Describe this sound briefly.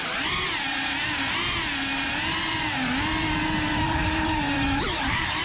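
A 3.5-inch cinewhoop FPV drone's motors and propellers whining, the pitch rising and falling with the throttle.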